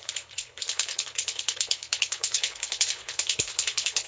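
A bottle of L'Oréal liquid hair chalk being shaken hard, giving a rapid, even rattle of clicks, to mix the colour before it is poured out.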